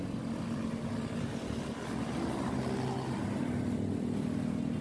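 Road traffic: the steady engine noise of passing motor vehicles.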